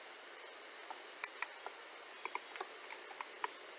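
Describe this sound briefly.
Computer mouse buttons clicking faintly, about ten scattered clicks, some in quick pairs, over a low steady hiss.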